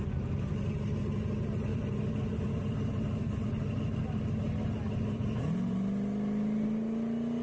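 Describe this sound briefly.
Turbocharged first-generation Chevrolet Camaro drag car idling with a steady low rumble.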